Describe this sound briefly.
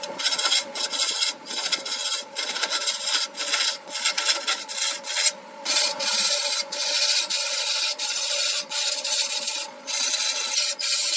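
A rag packed with wood shavings held against a large wooden blank spinning on a lathe, making a steady rough rubbing and scraping with an irregular grainy crackle, to burnish the turned surface. A steady hum from the running lathe sits beneath it.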